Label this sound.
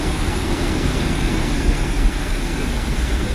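vehicle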